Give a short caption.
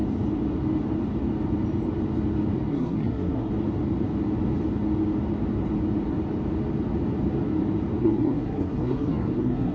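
Steady engine drone heard inside the cabin of a Boeing 737-9 MAX, its CFM LEAP-1B engines running evenly with a low two-note hum over a rumble.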